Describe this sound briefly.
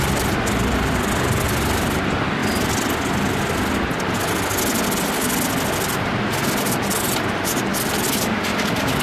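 Hand sanding of the filler patched onto a broken racket frame, a steady rubbing that runs on with brief irregular breaks between strokes.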